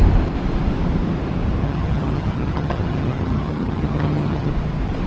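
Sea swell washing against the rocks, with wind buffeting the microphone in a low rumble. A couple of faint knocks come through, about two and a half seconds in and near the end.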